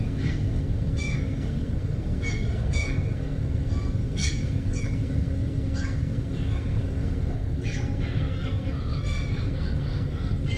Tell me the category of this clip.
Soundscapes > Other